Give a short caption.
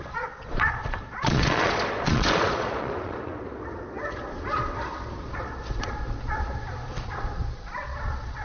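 A pack of deer hounds baying on a running deer.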